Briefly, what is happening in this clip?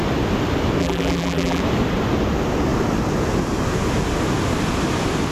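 Rushing mountain river, steady loud roar of white water over rapids.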